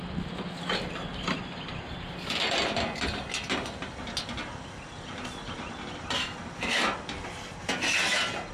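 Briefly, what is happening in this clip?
Loose items on a loaded cart clattering and knocking as it is moved along, about a dozen separate rattles and knocks over steady background noise.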